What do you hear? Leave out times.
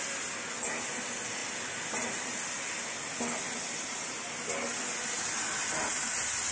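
Leapion T8000 fiber laser tube cutting machine cutting holes in a 1 mm stainless steel round tube. The cutting head's assist-gas jet gives a steady high hiss, with a few brief clicks.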